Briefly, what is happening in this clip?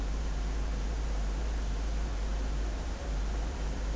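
Steady hiss of room or recording noise over a constant low hum.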